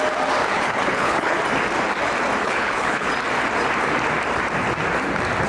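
Guests applauding steadily in a large hall.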